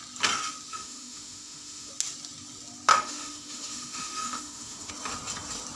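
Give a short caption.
Onions, tomato and green chillies sizzling loudly in hot oil in an iron kadai.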